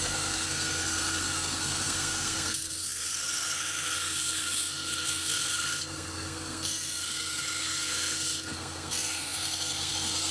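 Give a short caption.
Electric grinder running steadily while steel is ground on it, the harsh grinding hiss dropping off and coming back several times as the workpiece is lifted away and pressed on again.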